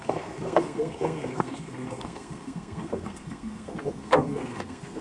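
Water sloshing and splashing as plastic water jugs are refilled, with a few sharp knocks, the loudest about a second in and near the end, from the jugs being handled.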